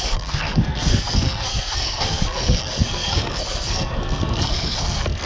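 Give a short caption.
A fishing reel being cranked steadily, winding a hooked fish up from the bottom, under heavy wind buffeting the microphone.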